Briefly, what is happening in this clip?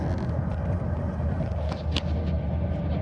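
Boat engine running at a steady idle, a constant low rumble with an unchanging hum, with a few light knocks and clicks on top.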